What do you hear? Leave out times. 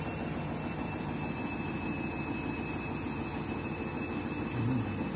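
Candy washing machine on its final spin: the drum turns with a steady motor hum and a faint wavering whine.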